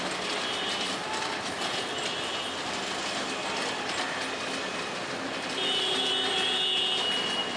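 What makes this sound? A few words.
train wheels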